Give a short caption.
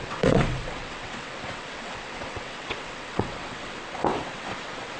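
A few separate light knocks and taps with quiet gaps between.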